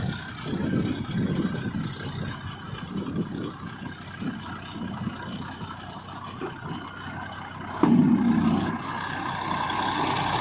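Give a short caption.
Massey Ferguson 241's three-cylinder diesel tractor engine running under load as it pulls a mini round baler picking up straw, with the baler's working mechanism adding a steady whine.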